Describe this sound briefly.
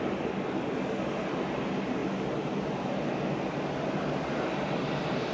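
Jet engines of an Airbus A320-family airliner running steadily at takeoff.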